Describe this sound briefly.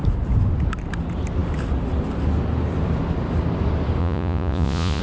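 Outdoor street noise: wind rushing on the microphone over a steady rumble of road traffic.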